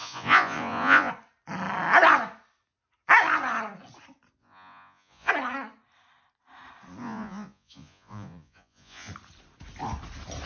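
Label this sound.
dog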